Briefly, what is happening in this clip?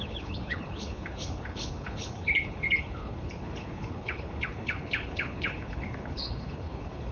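Several songbirds singing.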